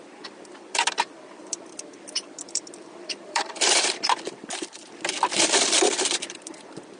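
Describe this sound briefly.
Small collectible figurines and knickknacks being set down one by one on a bookshelf: scattered light clicks and taps, with brief rustling between them.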